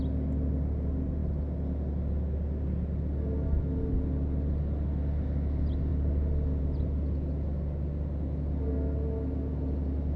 amb enregistrée au zoom H2 24/01/2010 port de marseille 10 heure
Marseille, France